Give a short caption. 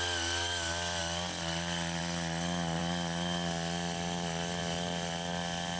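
Small engine of a CY80 mini rotary tiller running steadily at high speed as its tines churn loose soil, its pitch wavering slightly under the load.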